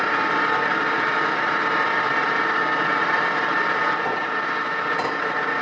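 Pneumatic forging hammer running with a loud, steady drone. Near the end its ram strikes a glowing hot steel block.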